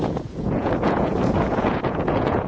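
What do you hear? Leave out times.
Gusty wind buffeting the microphone, with the scrape of ski edges carving on hard-packed snow as racers pass through the gates.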